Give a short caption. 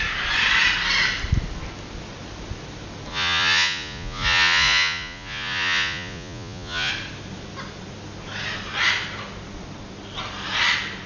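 Macaws screeching: harsh squawks one after another, about twenty of them in uneven runs with short pauses between.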